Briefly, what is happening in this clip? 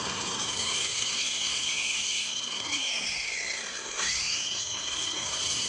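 Angle grinder grinding welds on a bent steel-rod frame, a steady high whine.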